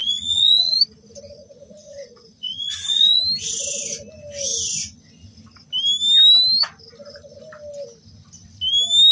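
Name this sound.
magpie-robin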